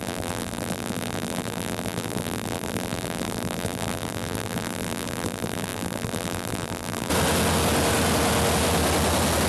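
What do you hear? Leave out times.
Single-engine light aircraft's piston engine and propeller running steadily in level flight, loud from inside the cockpit, with rushing air noise mixed in.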